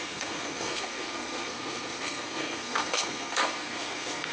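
Fish and sauce cooking in a metal pot with a steady sizzle, and a few sharp clinks of a utensil against the pot, the loudest in a quick cluster about two and a half to three and a half seconds in.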